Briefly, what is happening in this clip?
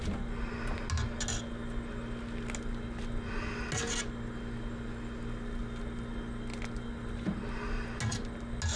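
A metal scoop clinks and knocks against a stainless steel pot and a mesh strainer as blanched fiddleheads are ladled out to drain, with water splashing off them now and then. A steady low hum runs underneath.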